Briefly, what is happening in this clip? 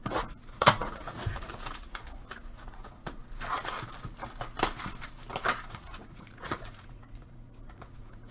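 Plastic shrink wrap being torn and crinkled off a trading-card hobby box, in irregular crackles and sharp snaps, along with the cardboard box being opened and foil card packs handled.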